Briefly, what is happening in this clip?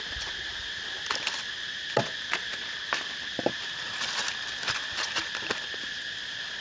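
A knife chopping a green plant strip against a wooden log: about ten sharp, separate chops at irregular intervals, some in quick pairs. Insects buzz steadily in the background.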